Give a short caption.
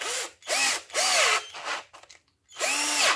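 Volvo-branded 18 V cordless drill's motor run in a series of short trigger pulls, each whine climbing as it spins up and falling as it stops.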